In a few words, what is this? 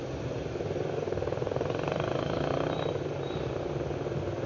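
motorcycle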